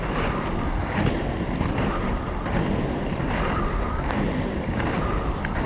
Osmoy-Saint-Valery, France - BINAURAL Skating on the Voie Verte
BINAURAL SOUND (have to listen with headphones!)
Me skating on the "voie verte"...
8 August 2013